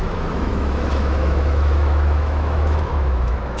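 City street traffic: a low vehicle rumble, loudest from about half a second to three seconds in, over steady road noise.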